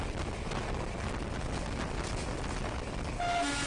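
RCF-built MEMU electric train running: a steady loud rumble of wheels on the track and rushing air, with a short horn blast near the end.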